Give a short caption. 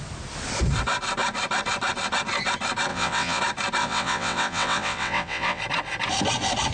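Jeweller's piercing saw cutting sheet brass along a paper template, a fast run of short rasping strokes that stops briefly a few times.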